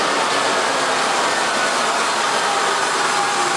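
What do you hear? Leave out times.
American Pacemaker lathe running under power just after being rewired, its chuck and headstock spindle turning with a steady mechanical whir and a faint whine that falls slowly in pitch. This is the test run to check that the motor is wired to turn the spindle in the right direction.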